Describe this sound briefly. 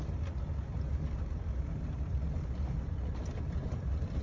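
The 1997 Ford F-350's 7.3 L diesel V8 running as the truck drives on a snowy road, heard from inside the cab as a steady low rumble.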